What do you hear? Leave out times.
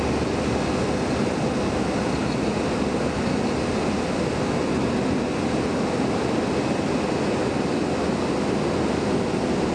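Liebherr articulated dump trucks driving by, a steady drone of diesel engines and tyre noise.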